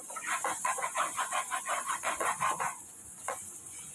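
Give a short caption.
Wooden spatula knocking and scraping against a frying pan as bitter gourd and egg are chopped and turned, over a steady sizzle of frying. Two spells of quick repeated strokes.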